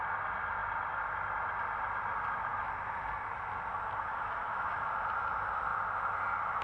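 Sound-fitted 00 gauge model diesel multiple unit running out of the station: a steady hissy diesel engine drone from its small onboard speaker, mixed with the running of the model. A single sharp click comes near the end.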